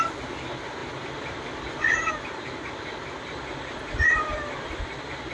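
Domestic cat meowing three times: short, high mews about two seconds apart.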